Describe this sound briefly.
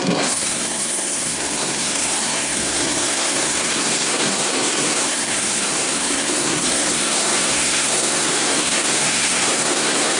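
Small engine of a custom-built yard mower running steadily, loud and full of hiss.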